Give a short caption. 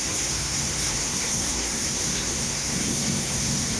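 Water from a man-made rock waterfall falling into a pool, a steady splashing rush.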